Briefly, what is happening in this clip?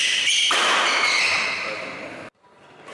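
Badminton rally in a large echoing hall: sharp racket-on-shuttlecock hits and high-pitched shoe squeaks, with spectators shouting.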